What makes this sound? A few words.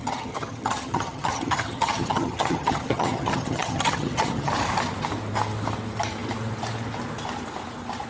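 horse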